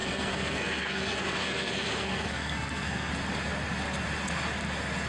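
A vehicle engine running steadily under a rushing noise; the engine hum stops about two seconds in.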